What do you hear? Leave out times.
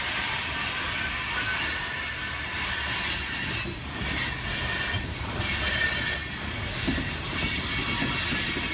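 Loaded coal hopper cars rolling past, their steel wheels squealing against the rail in a curve: several high, steady squeal tones over the low rumble of the heavy cars.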